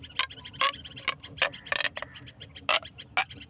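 Plastic pop tube fidget toy being stretched and squeezed by hand, its ridged corrugations snapping open and shut with about ten sharp popping clicks at an uneven pace.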